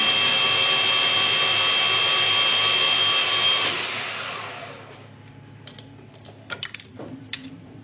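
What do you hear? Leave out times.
Metal lathe running with a steady whine as a small steel shaft spins in the chuck.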